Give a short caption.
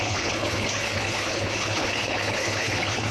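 Thick mutton curry gravy bubbling in an aluminium pot as it is cooked down, stirred with a wooden spoon. It makes a steady wet hiss over a constant low hum.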